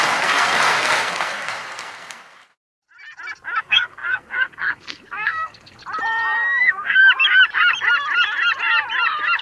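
A burst of rushing noise that cuts off abruptly about two and a half seconds in, then, after a short gap, a flock of birds calling: many short, rapid calls that crowd together and grow denser toward the end.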